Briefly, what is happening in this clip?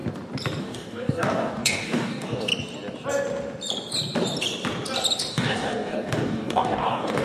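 Basketball bouncing and dribbling on a hardwood gym floor during play, amid players' voices, all echoing in a large hall.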